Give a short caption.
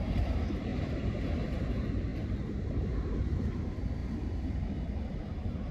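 Small shore waves breaking and washing up the sand over a steady low rumble.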